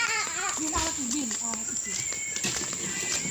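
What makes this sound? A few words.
child voice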